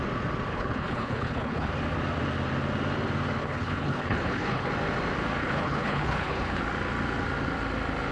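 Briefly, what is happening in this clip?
Parallel-twin adventure motorcycle running steadily at riding speed.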